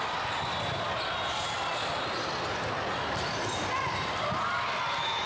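Volleyballs being struck and bouncing on a hard court floor, over the steady chatter of players and spectators echoing in a large hall.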